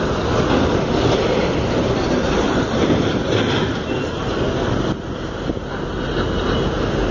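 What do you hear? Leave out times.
Steady road traffic noise: engines and tyres of cars and trucks moving along a busy highway.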